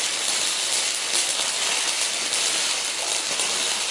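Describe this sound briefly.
Arc welding on heavy steel.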